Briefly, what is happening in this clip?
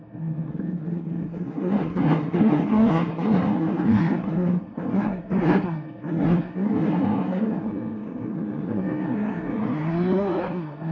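BRM H16 sixteen-cylinder racing engine being blipped: the revs jump up and drop back about a dozen times in quick succession.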